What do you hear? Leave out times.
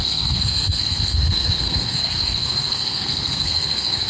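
Steady high-pitched drone of insects.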